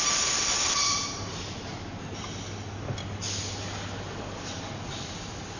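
Ultrasonic plastic welding machine sounding a loud, high-pitched screech with steady tones during the weld, which cuts off about a second in. After it a steady low hum remains, with a couple of short hisses.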